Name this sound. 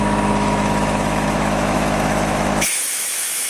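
air compressor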